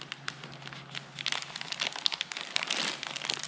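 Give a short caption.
Grapes being crushed by hand inside a plastic zip-top bag to juice them: the bag crinkles and crackles in quick, irregular bursts.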